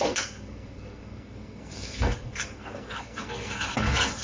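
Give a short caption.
Wire whisk beating tempura batter in a steel mixing bowl: rapid scraping and clicking of the wire against the metal.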